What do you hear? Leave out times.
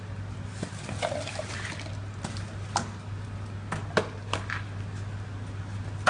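Rubbish and plastic tubs being cleared off a tiled kitchen floor: scattered clinks, knocks and scrapes at irregular intervals, over a steady low hum.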